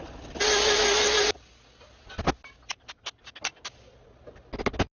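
A saw blade cutting a slot into the top of a wooden axe handle, loud and rasping with a steady hum, for about the first second and a half. Then scattered sharp knocks as a hammer strikes around the handle.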